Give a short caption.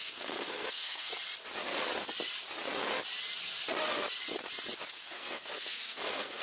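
Angle grinder with a cutting disc cutting through square steel tubing.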